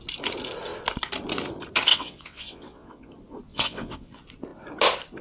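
Costume jewelry being picked through by hand: scattered light clicks and clinks of small metal pieces with soft rustling, the sharpest about two seconds in and again about five seconds in.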